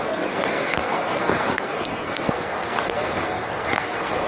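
Rain falling on standing floodwater, a steady hiss with scattered sharp taps of drops landing close by.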